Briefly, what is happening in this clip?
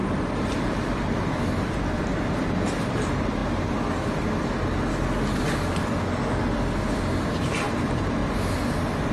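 Steady low engine rumble with a constant hum, and a few faint clicks scattered through it.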